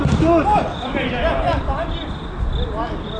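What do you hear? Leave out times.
Players' voices calling across a football pitch, with a few sharp thuds of the ball being kicked.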